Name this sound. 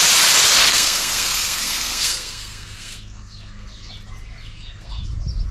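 firework igniter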